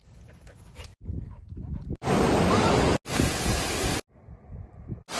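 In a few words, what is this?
waterfall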